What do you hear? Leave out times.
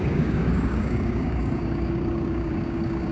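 Highway traffic going by a stopped vehicle on the road shoulder.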